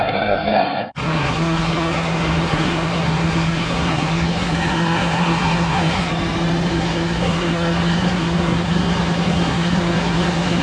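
Cherry harvester running steadily: an even engine drone with a constant low hum. It comes in after an abrupt cut about a second in, which ends a different machine sound from a carrot harvester.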